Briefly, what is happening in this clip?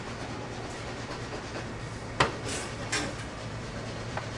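Kitchen work noise: a steady low hum, like a ventilation fan.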